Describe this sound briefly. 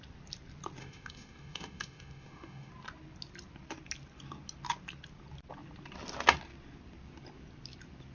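Crunchy battered fried seaweed being chewed close to the microphone.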